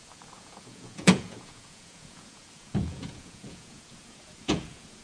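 Three separate clunks at the back of a pickup truck camper, with doors, the tailgate and gear being handled. The first, about a second in, is the loudest, and the others come roughly a second and a half apart.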